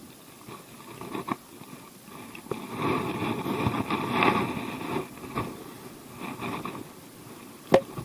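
Close cloth rustling and hand-handling noise as a caught fish is held and wiped in a rag right by the microphone, loudest about two and a half to four and a half seconds in. A single sharp knock about seven and a half seconds in.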